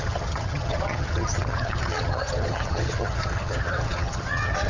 Montreal: Mount Royal (walk to Colline de la Croix) - Mount Royal (walk to Colline de la Croix)
equipment used: Homemade binaural headphones + Sony minidisc recorder
A short walk up to Colline de la Croix, along a path adjacent to a transmitter tower to the summit near the cross